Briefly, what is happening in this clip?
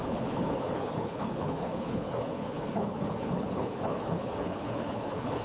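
Passenger train running, heard from inside the carriage: a steady rumble of wheels and motion.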